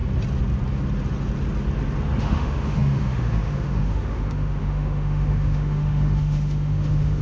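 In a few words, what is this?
car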